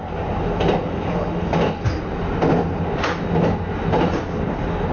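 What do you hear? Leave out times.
Kintetsu 22000 series limited-express motor car running at speed.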